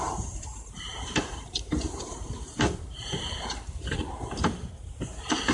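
Scattered clicks and light scrapes of a hand tool working the screws of a license plate while it is taken off, with one sharp click about three seconds in.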